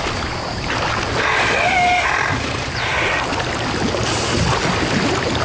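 Water splashing and churning as a hippopotamus thrashes a wildebeest carcass in a shallow river pool, with a short high tone about two seconds in.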